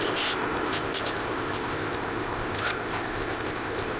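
Metal spatula spreading whipped cream over a waffle: a few short scrapes and clicks, one about a second in, over a steady hum of shop equipment.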